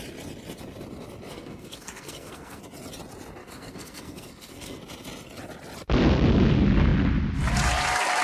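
Lit fuse fizzing and crackling for about six seconds, then a sudden loud explosion boom. Applause starts near the end.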